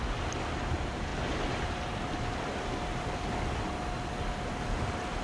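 Fast-flowing river water rushing through whitewater below a dam, a steady rush; the river is running high and fast after heavy rain. A faint steady tone runs under the rush.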